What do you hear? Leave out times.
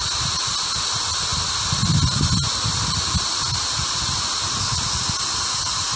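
Steady hiss of white-noise static from a Ghost Radio spirit-box app.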